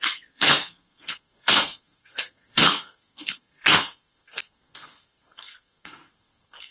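Feet in shoes landing squat jumps on a hard wood-effect floor: five sharp thuds about a second apart, each with a softer tap just before it, then only faint taps near the end.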